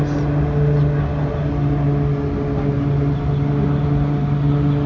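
Steady low machine hum holding one constant pitch with several overtones.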